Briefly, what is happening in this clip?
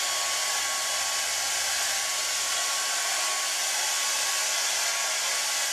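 Handheld hair dryer running steadily while blow-drying hair: an even rush of air with a thin, constant whine from its motor.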